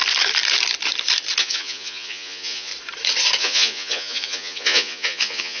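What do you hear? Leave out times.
Plastic blind-box packaging being torn open and crinkled by hand.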